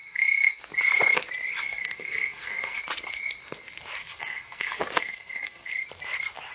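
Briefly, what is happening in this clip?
Night-time nature ambience.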